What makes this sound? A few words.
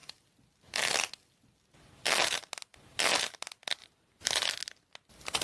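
clay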